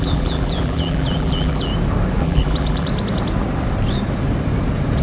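A bird calling: a run of short down-slurred whistles for the first two seconds, then a quick burst of rapid high notes about halfway through, over a steady low background rumble.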